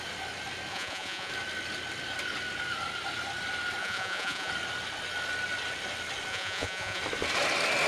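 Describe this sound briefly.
Battery-powered TrackMaster toy trains running on plastic track: a steady small electric motor whine over the rattle of wheels.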